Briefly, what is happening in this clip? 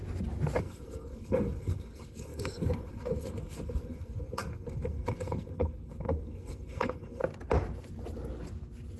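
Irregular clicks and knocks of hard plastic as gloved hands handle a 2011 Toyota Corolla's air filter housing, fitting it back together.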